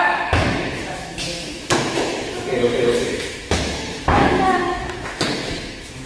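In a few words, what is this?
kick impact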